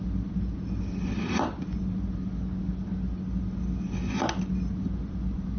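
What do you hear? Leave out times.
Kitchen knife slicing through a packed dome of kinetic sand.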